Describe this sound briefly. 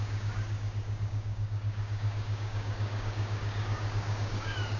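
Ocean surf: waves swell and recede slowly.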